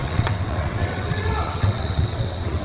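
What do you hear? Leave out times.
Basketball being dribbled on a hardwood gym floor, repeated thuds echoing in a large hall, with sneakers squeaking and voices chattering in the background.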